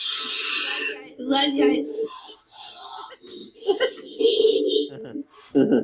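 Chopped, garbled fragments of voice-like sound and short bursts of hiss, breaking off every fraction of a second, from an ITC spirit-box style app used to seek spirit voices.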